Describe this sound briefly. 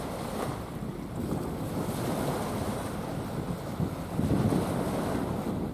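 Wind buffeting the microphone in a steady, gusty rumble.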